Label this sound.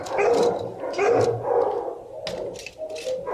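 dog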